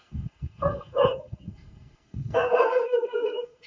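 An animal calling over a video call's audio: two short high calls about a second in, then one longer held call near the end.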